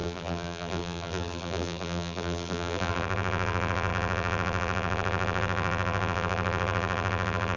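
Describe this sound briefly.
Water and wind noise with scattered knocks aboard a sailboat under way.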